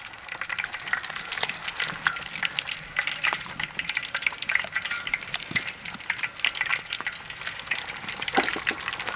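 Batter-coated chicken feet deep-frying in a large wok of hot oil: a steady sizzle with dense, continuous crackling.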